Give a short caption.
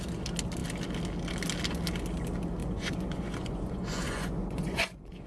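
Steady hum of a car's engine and ventilation running, heard inside the cabin, with small handling and crinkling clicks on top.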